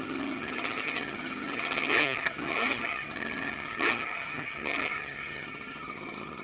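Dirt bike engine heard up close from on board, revving up and down over and over as it is ridden over rough ground, its pitch rising and falling with each throttle opening and shift. Two sharp knocks stand out, about one and a half and three and a half seconds in.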